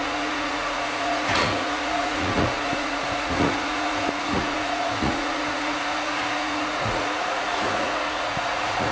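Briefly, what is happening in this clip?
A small electric motor running steadily with an airy hiss and a constant hum, with frequent light knocks and taps throughout.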